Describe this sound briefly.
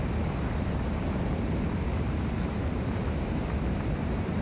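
Cessna 172's piston engine and propeller droning steadily in cruise, with wind rushing over a wing-mounted camera.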